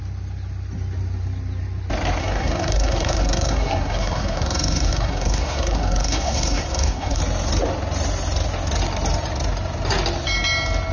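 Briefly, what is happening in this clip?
Diesel tractor engines working under load, hauling loaded trailers over soft ploughed soil.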